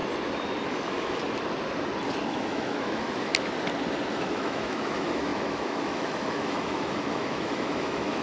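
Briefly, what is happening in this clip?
Steady rush of running creek water.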